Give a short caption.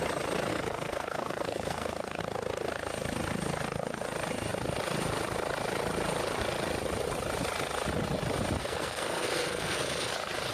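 Air ambulance helicopter taking off: loud, steady rotor and turbine noise, with a thin high turbine whine over it.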